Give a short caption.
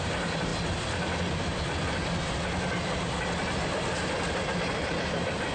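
Empty coal hopper cars rolling past close by at speed, a steady noise of steel wheels on rail with clickety-clack from the rail joints.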